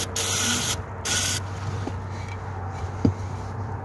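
Aerosol cleaner sprayed into a small-engine lawnmower carburetor in three short hisses, flushing out the carburetor.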